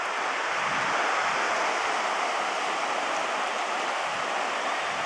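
Ocean surf washing steadily on a sand beach, an even hiss with no distinct wave breaks.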